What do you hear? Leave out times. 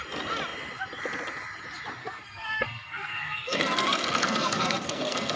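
Children's voices chattering and calling out as they play.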